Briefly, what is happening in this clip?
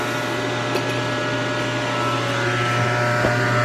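Fadal VMC 15 machining centre and its rotary phase converter running powered up: a steady electrical hum with a low drone and several steady higher tones.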